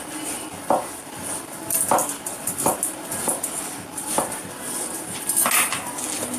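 Metal teaspoon scooping out the soft centre of raw zucchini rings on a plastic cutting board, with scattered light clicks and taps of the spoon against the rings and board. One louder clack comes about five and a half seconds in.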